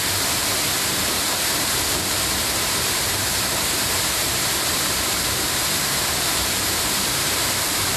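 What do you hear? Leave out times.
Tall waterfall plunging into its pool: a steady, even rush of falling water.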